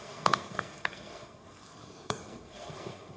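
Metal spoon stirring ricotta and sugar in a glass bowl: a handful of light, irregular clicks of the spoon against the glass over a quiet background.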